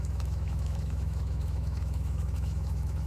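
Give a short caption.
Steak sizzling in a frying pan on an electric hotplate, a steady hissing fry, over a constant low hum.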